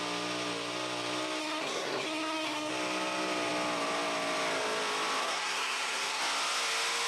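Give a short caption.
Modified pulling tractor's twin blown (supercharged) automotive engines running hard under load against the sled. The engine note climbs slightly.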